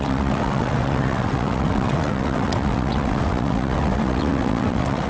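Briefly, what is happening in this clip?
Outdoor background noise: a steady low rumble with a few faint short ticks.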